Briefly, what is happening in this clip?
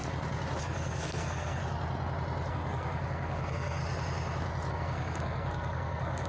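Fire burning under a wrecked military truck.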